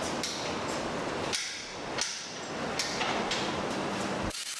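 Tough Tug come-along being cranked by its hand lever, its ratchet clicking sharply every half second or so as it hoists a load of roughly 1,500 pounds. The clicking stops about four and a half seconds in.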